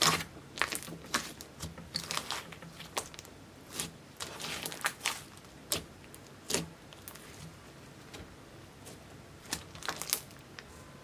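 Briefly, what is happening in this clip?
Thick orange slime, clear slime mixed with clay and makeup, being stretched, folded and squeezed by hand, giving irregular sticky clicks and pops as air pockets in it burst.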